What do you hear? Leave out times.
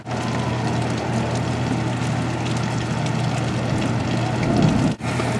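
Steady rain falling during a thunderstorm, an even hiss over a low steady hum.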